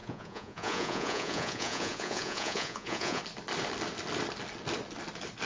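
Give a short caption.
Plastic liner bag inside a cereal box crinkling and crackling as it is pulled open.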